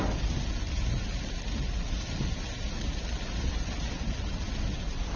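Heavy rain pouring down with a deep, continuous thunder rumble, with two brief swells of noise, about half a second in and right at the end.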